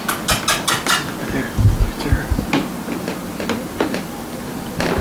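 A quick run of light, sharp clicks in the first second or so, then scattered taps and a few soft thumps: a cat's claws and paws on a parquet wood floor as it walks.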